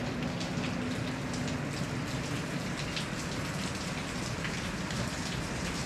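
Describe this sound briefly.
Steady heavy rain falling.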